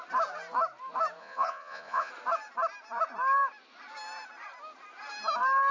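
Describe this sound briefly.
A large flock of Canada geese honking in flight overhead: many short, arching honks overlapping almost without a break.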